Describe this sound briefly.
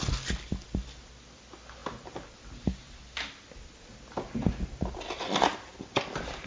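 A small cardboard box is handled and opened.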